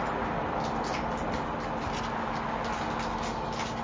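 Steady room hiss with a low hum under it, and a few faint light taps and rustles from a framed picture being pressed against a wall.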